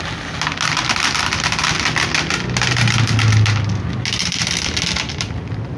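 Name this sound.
pouring kibble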